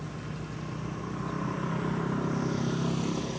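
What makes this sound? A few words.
motor vehicle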